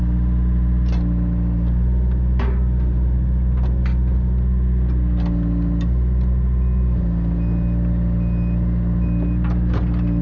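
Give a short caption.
Compact excavator's diesel engine running steadily, its note dipping and rising as the hydraulics take load while the boom moves, with scattered metallic clanks.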